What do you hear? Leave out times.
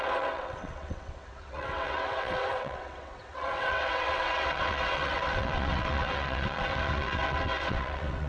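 Norfolk Southern freight locomotive's air horn sounding the grade-crossing signal as the train approaches.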